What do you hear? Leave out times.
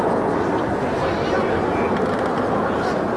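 Indistinct murmur of a stadium crowd, a steady wash of many voices with no clear words.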